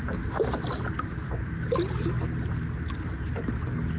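Water dripping and lapping around a kayak on calm water, with a sharp plop about half a second in and a smaller one near two seconds.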